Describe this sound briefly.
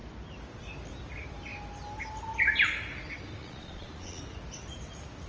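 Small woodland birds singing and calling. Several birds are heard.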